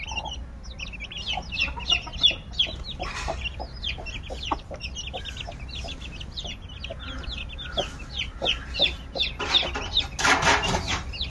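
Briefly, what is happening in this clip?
Chicks peeping in rapid, high-pitched chirps throughout, with a hen clucking.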